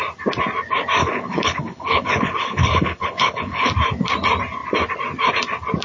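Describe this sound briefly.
Footsteps on a dry dirt path: a steady run of soft, uneven scuffing steps.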